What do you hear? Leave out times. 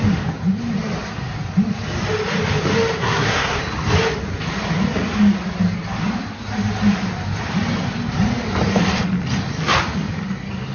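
Electric radio-controlled drift car running on a carpet track, its motor whine rising and falling with the throttle, with a few sharp knocks.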